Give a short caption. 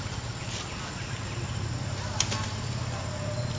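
An insect shrilling in one steady, thin, high-pitched tone over a low background hum, with a few brief sharp clicks.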